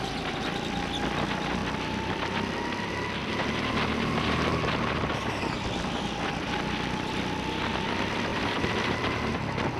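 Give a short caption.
Go-kart motor running at racing speed as heard from on board, its whine rising and falling repeatedly as the kart speeds up and slows through the corners, over a steady rushing noise.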